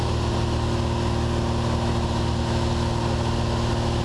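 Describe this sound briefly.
Single-engine light aircraft's piston engine and propeller running with a steady drone, heard from inside the cabin during the climb to jump altitude.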